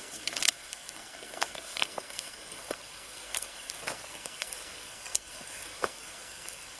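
Footsteps on a dirt trail: a string of irregular soft scuffs and crunches, roughly one every half second to second, over faint steady hiss.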